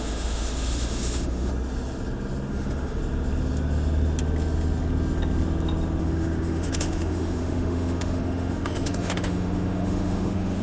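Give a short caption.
Car driving on a wet road, heard from inside the cabin: a steady low rumble of road and tyre noise under an engine drone.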